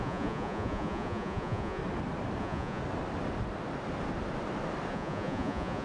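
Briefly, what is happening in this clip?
Steady noise of surf breaking and washing up the beach, mixed with wind buffeting the microphone.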